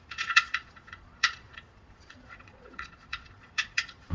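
Light, irregular metallic clicks and clinks of a steel sump plug and a new sealing washer being handled and fitted together. A soft rustle begins near the end.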